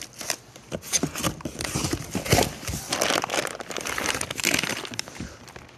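Packaging crinkling and rustling as a new brake caliper is unwrapped by hand, with irregular crackles that die away near the end.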